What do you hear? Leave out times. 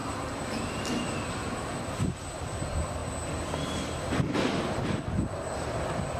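Steady rumbling background noise of an aircraft hangar.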